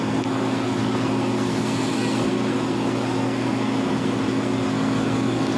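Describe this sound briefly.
Steady low electrical hum over a constant hiss from running reef-aquarium equipment.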